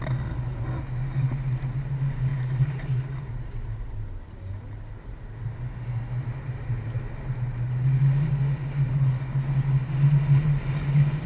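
Wind rushing over the camera's microphone during a tandem paraglider flight: a steady low rumble that grows louder in the second half.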